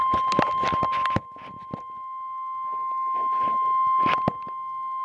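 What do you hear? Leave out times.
NOAA Weather Radio warning alarm tone (1050 Hz), played through computer speakers from an online weather-radio stream.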